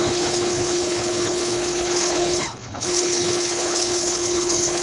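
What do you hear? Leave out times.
Electric pressure washer running and spraying water: a steady motor whine over the hiss of the jet. It cuts off and restarts abruptly several times as the trigger is released and squeezed.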